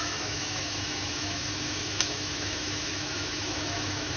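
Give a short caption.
Whole cumin seeds frying in hot oil in an aluminium pressure cooker, a steady sizzling hiss with occasional pops: the oil is hot enough for the tempering.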